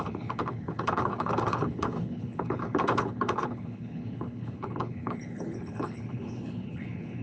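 Dry-erase marker stroking across a whiteboard: quick scratching, tapping strokes of the felt tip, dense for the first half, then fewer and lighter.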